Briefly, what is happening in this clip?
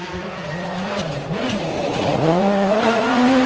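World Rally Car engines, 1.6-litre turbocharged four-cylinders, driven flat out on gravel in several passes. Each engine note climbs and drops repeatedly through gear changes and lifts off the throttle, over the hiss of the tyres on gravel.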